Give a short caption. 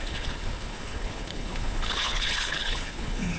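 Kayak paddle stroke.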